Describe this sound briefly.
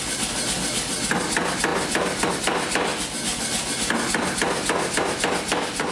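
A gas forge burner running with a steady roar.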